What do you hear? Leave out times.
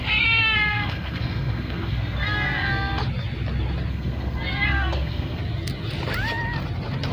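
Very young kittens mewing.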